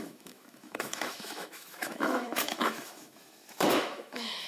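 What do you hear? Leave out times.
A cardboard toy box being torn open by hand from the side: ripping and crinkling of cardboard and packaging, with several sharp knocks and clicks as it gives way.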